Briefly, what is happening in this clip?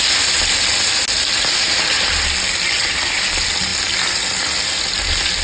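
Cut-up sausage pieces sizzling steadily in hot vegetable oil in a frying pan.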